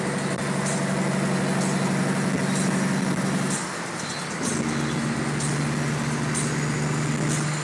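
Diesel engine of a 1994 Peterbilt semi truck running at highway speed through its chrome stacks, heard from an adjacent lane over road and wind noise. The drone dips about three and a half seconds in, then returns at a lower pitch.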